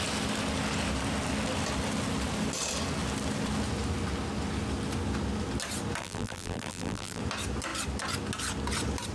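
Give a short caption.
Egg, shredded cabbage, carrot and ham frying on a flat steel griddle, with a metal scraper striking the griddle plate as it chops the egg layer into portions.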